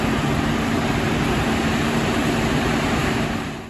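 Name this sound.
fire engine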